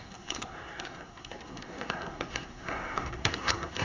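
Light, scattered clicking and rustling of small wires and insulated spade connectors being handled and pushed onto the prongs of a rocker switch panel, with a few sharper clicks near the end.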